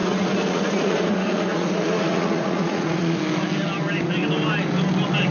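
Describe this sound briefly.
A pack of mini stock race cars' four-cylinder engines running hard on a dirt oval, the combined engine note rising and falling in pitch as the cars run down the straights and back off for the turns.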